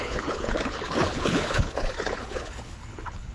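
Foamy water rushing and splashing among rocks, with scattered knocks and scrapes, the loudest about two seconds in.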